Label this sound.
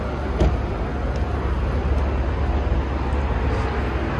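vehicle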